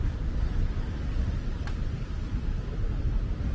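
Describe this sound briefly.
Rainy street ambience: a steady low rumble of traffic and wind on the microphone under an even hiss.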